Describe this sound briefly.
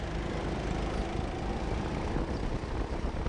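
Go-kart running flat out around a track, its motor pitch rising and falling with throttle through the corners, over a heavy low rumble of wind and vibration on the onboard microphone.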